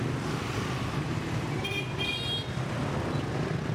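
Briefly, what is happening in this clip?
Dense street traffic of motor scooters and cars running steadily.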